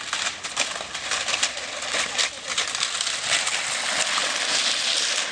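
Wooden planks scraping and rattling over cobblestone paving as children slide downhill on them: a continuous rasping grind dotted with small clacks, loudest about three and a half to four and a half seconds in.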